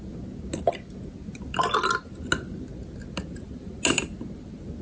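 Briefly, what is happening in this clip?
Water poured from one glass graduated cylinder into a 10 mL glass graduated cylinder.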